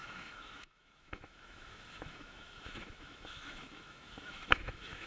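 Shallow river water sloshing and splashing around a wader's legs on a rocky riverbed, with scattered small knocks of stones. One sharp knock about four and a half seconds in is the loudest event.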